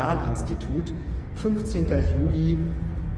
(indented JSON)
{
  "title": "Echos unter der Weltkuppel 05 Vestibül Südfront",
  "date": "2009-11-01 14:16:00",
  "latitude": "53.56",
  "longitude": "9.99",
  "altitude": "15",
  "timezone": "Europe/Berlin"
}